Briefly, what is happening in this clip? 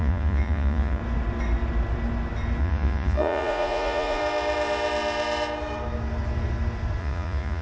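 CSX diesel freight locomotive approaching, its engine rumble and the train's rolling noise growing louder, with two horn blasts.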